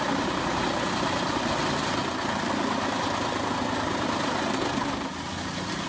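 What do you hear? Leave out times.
Wood chipper's engine running steadily, a heavy mechanical drone.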